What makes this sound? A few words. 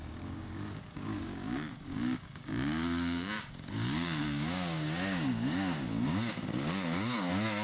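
dirt bike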